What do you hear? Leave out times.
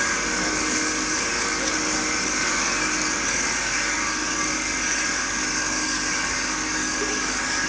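Industrial hot air popcorn machine running, a steady machine hum with several held whining tones over a high hiss.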